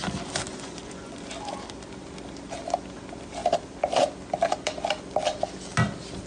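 Wooden spoon scraping thick peanut butter out of a plastic measuring cup into a pan of hot chocolate-sugar mixture. Faint, irregular sticky clicks and squelches in the middle stretch, then one sharper knock about five and a half seconds in.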